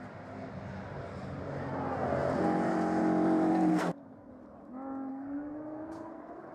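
A Ford Escort Mk2 rally car accelerates and passes close, its engine rising to its loudest just before the sound cuts off abruptly about four seconds in. After the cut, a second rally car, a BMW 3 Series E30, is heard approaching more faintly, its engine note climbing in pitch as it pulls through the gears.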